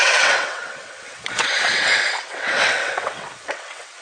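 A walker's heavy breathing close to the microphone on a steep downhill path, about three breaths, the first the loudest, with a couple of sharp clicks in between.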